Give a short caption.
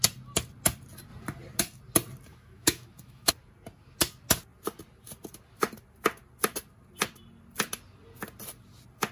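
Chef's knife chopping garlic cloves on a plastic cutting board.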